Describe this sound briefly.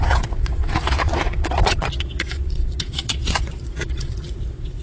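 Hands handling a 1/14 scale RC car chassis: scattered small clicks, taps and knocks of plastic parts, wires and connectors being tucked in and pressed into place.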